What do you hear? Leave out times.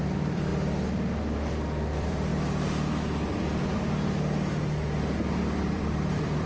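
Motorboat engine running steadily at speed, a constant low drone, with the wake rushing and splashing along the hull.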